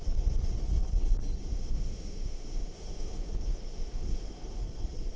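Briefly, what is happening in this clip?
Wind buffeting the microphone: a loud, fluctuating low rumble with a steady hiss above it.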